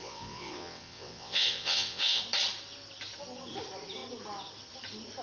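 Steady chirring of insects, broken about one and a half seconds in by four loud, sharp bursts in quick succession, each dying away quickly.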